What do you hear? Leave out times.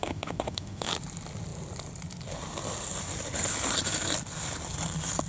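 A hand digging and scraping in gravelly soil around a buried lump, thought to be fossilized bone. Small pebbles click in quick runs.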